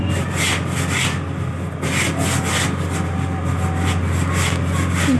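Heavy wet cloth blankets being handled and wrung, giving a series of irregular rubbing, swishing strokes over the steady low hum of a running washing machine.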